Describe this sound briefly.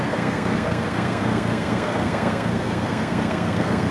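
An engine idling steadily: a low, even hum that does not change.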